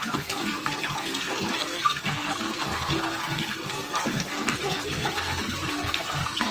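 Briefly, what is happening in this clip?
Water from a grooved stone water-wall fountain pouring from small spouts into the pond below.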